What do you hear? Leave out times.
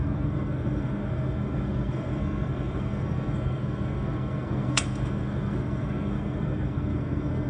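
Steady machine hum from a YAG jewelry laser welding machine and its water cooling.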